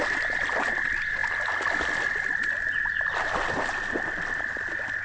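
Water splashing and sloshing as a German shorthaired pointer wades and then swims out through a pond. Under it a steady, high-pitched trilling frog chorus carries on without a break.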